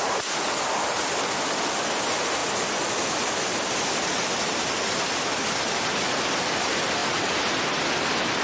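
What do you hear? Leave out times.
Steady, loud rush of wind over the microphone of a rocket-borne camera in flight and descending under a parachute.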